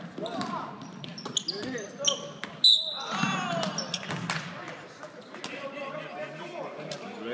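A basketball bouncing on a hardwood gym floor during play, with sneakers squeaking and voices shouting across the court.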